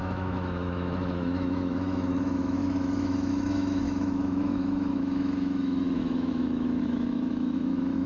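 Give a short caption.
Dirt bike engine running hard through an enduro test section, its revs rising and falling again and again as the throttle is worked.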